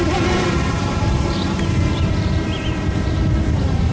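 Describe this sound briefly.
Sentry 14V outdoor warning siren sounding the steady alert signal, one held multi-note tone.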